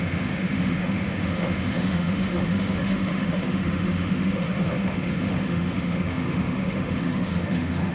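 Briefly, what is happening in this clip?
Nortec Primus P6 commercial washing machine mid-wash: a steady hum of the running machine.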